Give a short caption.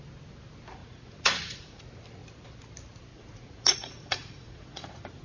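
Hand tools handled on a chainsaw and bench.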